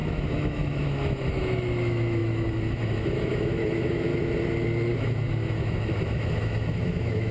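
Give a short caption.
Motorcycle engine heard from a camera mounted on the bike, over steady wind noise.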